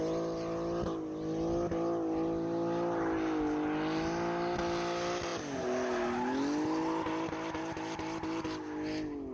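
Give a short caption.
Turbocharged BMW M50 straight-six in an E36 drifting.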